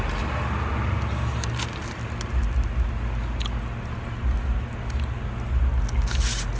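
A person chewing a bite of pizza close to the microphone, with a few small clicks, over a steady low outdoor rumble.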